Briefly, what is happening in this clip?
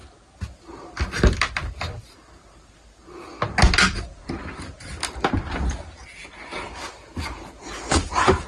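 A series of sharp clicks and thunks from cabinet doors being opened and shut, among them the door of a Dometic RV refrigerator, with light rustling between.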